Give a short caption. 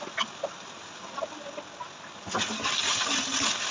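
Oil sizzling in a kadai while a steel spatula scrapes and clinks against the pan in bouts of stirring.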